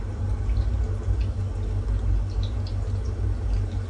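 Small meatballs frying in oil in a pan: a steady sizzle with scattered small pops and crackles, over a low steady hum.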